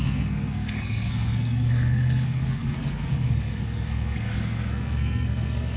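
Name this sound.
engine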